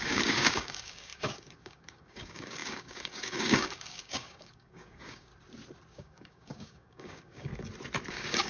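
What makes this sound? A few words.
paper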